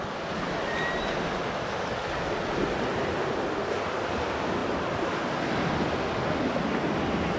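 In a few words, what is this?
ocean waves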